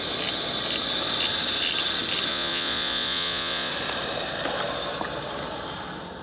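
HO-scale model steam locomotive running on its track: a steady high electric-motor whine and hiss of the mechanism and wheels on the rails, with a few light clicks. The whine fades away near the end.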